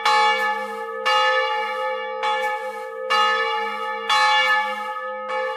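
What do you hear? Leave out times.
Old bronze church bell swinging in full swing.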